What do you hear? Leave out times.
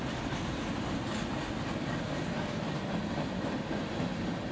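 Freight train's boxcars passing at speed close by: steady, loud noise of steel wheels rolling on the rails.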